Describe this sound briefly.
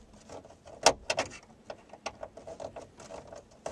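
Clicks, knocks and rattles of plastic and metal as a car stereo head unit is worked loose with a screwdriver and slid out of a Chevrolet Cavalier Z24 dash.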